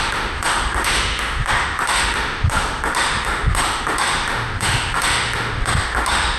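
Table tennis rally: a celluloid-type ping-pong ball clicking off the rackets (one a DHS Hurricane King Wang Chuqin blade) and bouncing on the table in an even back-and-forth rhythm, about two to three sharp clicks a second, echoing in a large hall.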